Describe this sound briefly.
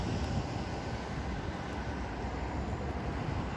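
Steady low rumble of city traffic noise.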